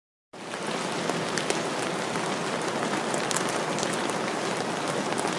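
Steady rain falling, an even hiss with scattered faint drop ticks, starting abruptly about half a second in.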